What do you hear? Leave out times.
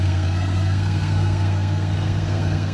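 CLAAS Crop Tiger 30 tracked combine harvester's engine running steadily at working speed while the machine harvests paddy.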